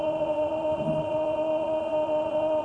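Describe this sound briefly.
A steady, unbroken tone with overtones, held at one pitch.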